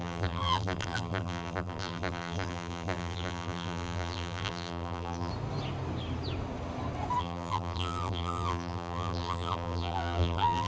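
Small birds chirping and singing, a scatter of short, quick high notes and sweeping calls, over a faint steady low hum.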